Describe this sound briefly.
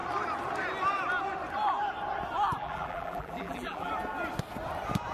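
Footballers' voices calling and shouting on the pitch.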